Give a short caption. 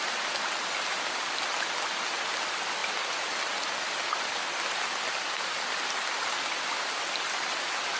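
Heavy rain falling steadily: a dense, even hiss with scattered sharper drop ticks.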